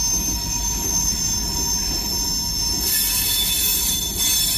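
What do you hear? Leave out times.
Loaded freight train's covered hopper cars rolling past close by: a steady heavy rumble of steel wheels on rail.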